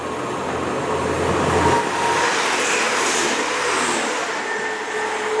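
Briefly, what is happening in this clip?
TransPennine Express Class 185 diesel multiple unit running through the station at speed.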